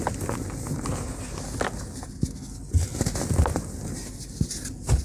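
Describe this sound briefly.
Set pure cement blocks crushed and crumbled by hand: an irregular run of gritty crunches and cracks, with crumbs and powder pattering down. A few sharper cracks with a dull thud.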